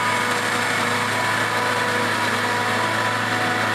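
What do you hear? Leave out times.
Claas Jaguar 960 self-propelled forage harvester running under load as it chops standing triticale.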